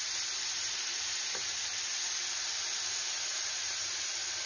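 Steam hissing steadily out of an aluminium pressure cooker's vent with the whistle weight lifted, venting the built-up pressure before the lid is opened. The hiss eases slightly near the end.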